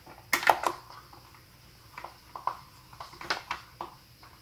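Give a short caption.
Small screws being driven into a plastic gel blaster housing with a hand screwdriver: scattered light clicks and knocks of the driver and parts being handled.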